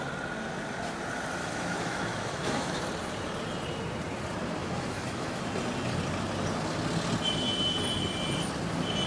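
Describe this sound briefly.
Engine and road noise of a moving vehicle heard from inside it, with traffic passing.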